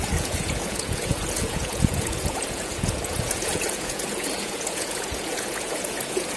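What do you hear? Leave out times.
Shallow mountain river running over rocks: a steady, even rush of water.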